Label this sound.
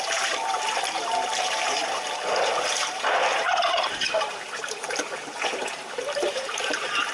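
bird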